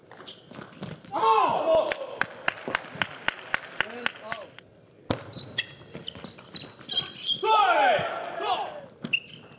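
Table tennis ball clicking off rackets and the table in quick rallies. Players' loud shouts come about a second in and again near the end.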